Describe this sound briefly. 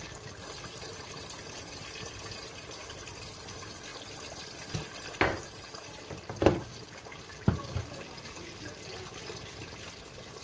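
A few sharp knocks.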